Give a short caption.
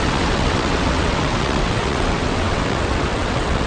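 Waterfall pouring: a steady, even rush of falling water.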